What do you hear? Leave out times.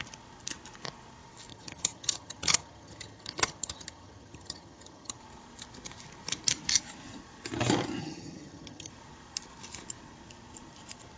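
Lock pick and tension wrench working the pins of a five-pin, Yale-keyway rim cylinder: irregular small metallic clicks and scrapes as the pick lifts pins in the keyway.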